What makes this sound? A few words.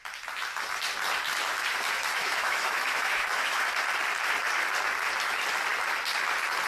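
audience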